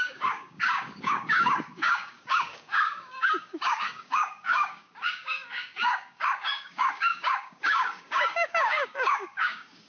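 Dog barking over and over, about two to three barks a second, with no break.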